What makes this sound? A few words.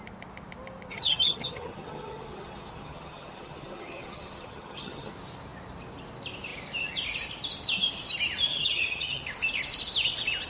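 songbird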